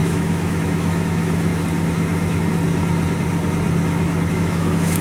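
A steady low machine hum, with a few faint clicks near the end.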